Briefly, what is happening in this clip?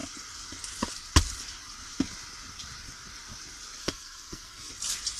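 Handling and scraping of a cardboard box as its taped flap is picked at with a small pointed tool: a scratchy, crackly rustle with scattered sharp clicks and taps.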